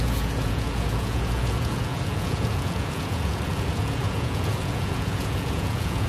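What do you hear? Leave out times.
Steady road and engine rumble inside an RV's cab, driving at highway speed, with tyre noise from the wet road.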